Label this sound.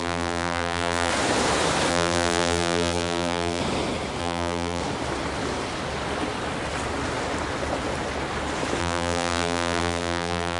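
sea waves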